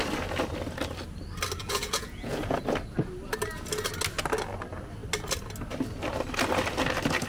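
Metal cookware and utensils clinking and clattering, an irregular run of sharp clicks and knocks.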